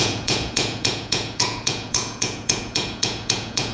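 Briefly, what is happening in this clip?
Ball-peen hammer striking sheet metal on an anvil.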